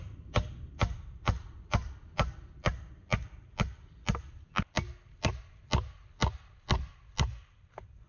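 Hatchet chopping wood on a log-round chopping block: steady strikes about two a second, each with a short high metallic ring. About seven and a half seconds in they thin to a few lighter taps and stop.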